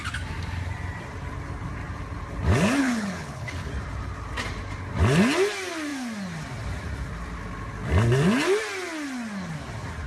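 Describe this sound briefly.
2006 Yamaha FZ6N's 600 cc inline-four idling, with about six quick throttle blips, each rising in pitch and falling back to idle.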